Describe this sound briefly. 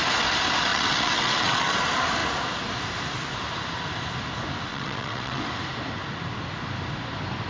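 LNER A3 Pacific steam locomotive Flying Scotsman coasting into a platform with its train, its noise growing steadily louder to a peak as the engine draws level.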